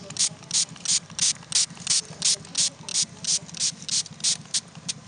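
Hand trigger spray bottle squeezed over and over, about thirteen quick hissing sprays at roughly three a second, misting a pigeon with water.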